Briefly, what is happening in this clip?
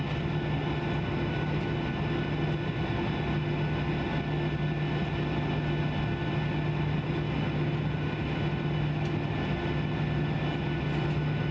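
Boeing 737-700's CFM56-7B engines at low taxi power, heard from inside the cabin: a steady drone with a low hum that holds level throughout.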